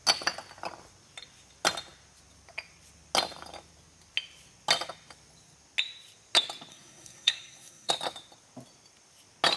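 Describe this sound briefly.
A metal hoe scraping and chopping through a pile of sand and gravel, mixing it for concrete.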